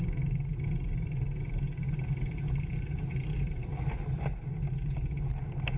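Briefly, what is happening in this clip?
Steady low rumble of wind and road vibration on a bicycle-mounted camera riding through city traffic.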